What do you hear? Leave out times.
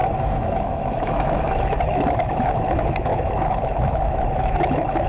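Bottlenose dolphin whistles heard underwater.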